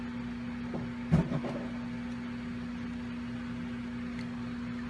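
Steady low background hum, with one brief soft sound about a second in.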